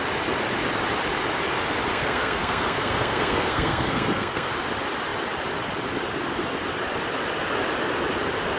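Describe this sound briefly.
Sea surf washing onto a sandy beach in a steady rush, with wind buffeting the microphone in uneven low rumbles.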